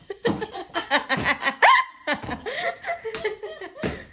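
Laughter, with a toddler's steps in oversized adult shoes knocking on a wooden floor.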